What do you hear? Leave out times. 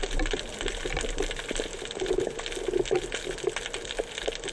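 Underwater sound picked up through a camera's housing: water moving and gurgling.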